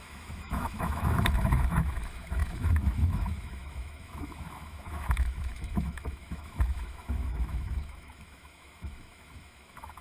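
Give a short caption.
Whitewater of a class II–III rapid rushing past a canoe, with water slapping and knocking against the hull.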